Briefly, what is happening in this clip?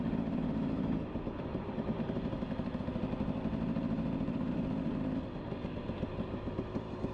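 Husqvarna 300 TE's single-cylinder two-stroke engine running under changing throttle.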